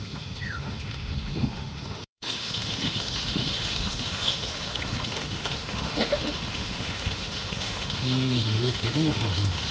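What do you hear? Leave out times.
Tomatoes, onions and green peppers simmering and sizzling in oily liquid in a pan over a wood fire, a steady hiss with small pops, while a spoon stirs them.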